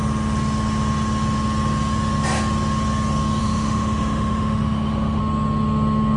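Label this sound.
drone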